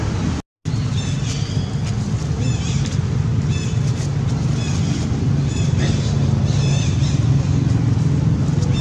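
Short, high-pitched chirps repeating over a steady low rumble, with a brief cut-out of all sound about half a second in.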